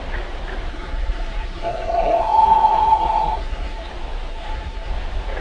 Lake Insula, MN, USA - loons, frogs, wind, Lake Insula, boundary waters Minnesota
Camping on an island in Lake Insula in the boundary waters of Minnesota, I awoke before dawn and recorded these sounds of wind, loons, and frogs.
9 July 2015, 04:15